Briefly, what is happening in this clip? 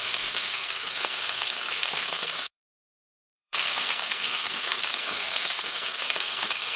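Steady sizzle of food frying: chicken breasts searing on a ridged grill pan beside garlic fried rice in a skillet, over gas burners.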